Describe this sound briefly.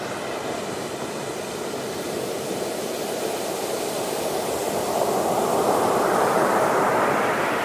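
Ocean surf.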